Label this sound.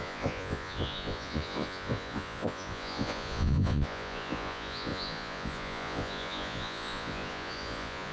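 horse hooves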